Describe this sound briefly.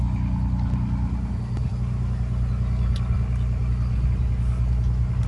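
Steady low motor hum.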